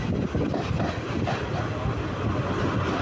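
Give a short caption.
Diesel multiple unit passenger train heard from its open doorway while moving: a heavy rumble with wheels clicking over rail joints.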